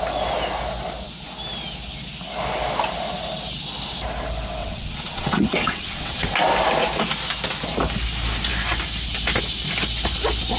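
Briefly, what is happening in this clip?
Plastic jugs and mixing cups handled and set down while two-part flotation foam is poured and mixed: scattered knocks and clicks, with soft hissing sounds between them.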